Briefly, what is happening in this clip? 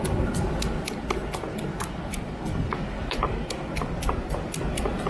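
Granite pestle pounding and grinding seasoning and pimento berries in a granite mortar: irregular, closely spaced clicks and knocks of stone on stone, over a low steady rumble.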